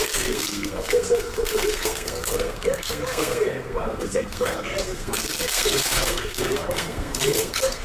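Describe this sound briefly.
Foil trading-card pack wrappers being torn open and crinkled.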